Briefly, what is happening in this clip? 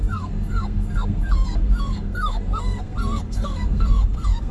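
Young puppy whimpering in a quick series of short, high, falling cries.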